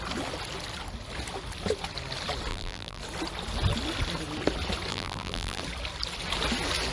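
Steady wash and lapping of sea water with a low rumble, and a short voice sound right at the end.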